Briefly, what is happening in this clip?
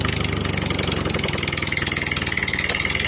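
Tractor engine sound running steadily at idle with a regular pulsing beat.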